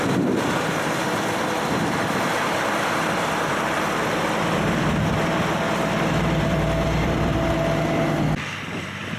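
Diesel engine of a semi-truck running steadily as it drives slowly past pulling a loaded container trailer, with a deeper rumble swelling in the second half. There is a brief thump about half a second in, and the sound drops off abruptly near the end.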